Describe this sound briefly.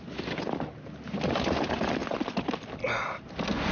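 A run of knocks, clunks and rattles from a fish and fishing gear being handled in a plastic kayak.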